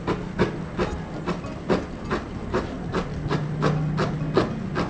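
Steel cleaver chopping carrot into thin strips on a wooden cutting board: steady knocks of the blade on the board, about three a second.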